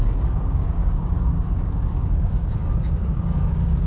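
Wind buffeting the camera microphone: a steady, low rumble that surges and dips irregularly.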